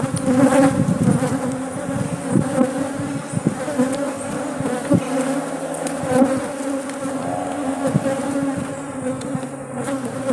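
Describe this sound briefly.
Honey bees buzzing in numbers around an opened hive, a steady hum of several tones, from a defensive colony that has been disturbed. A few sharp knocks break through it now and then.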